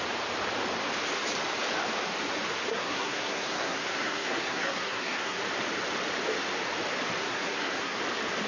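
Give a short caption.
Mountain stream running: a steady, even rush of flowing water, with a couple of faint ticks.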